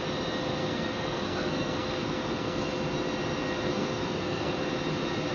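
SPC flooring production line machinery running steadily: an even machine noise with several steady whining tones and no change in pace.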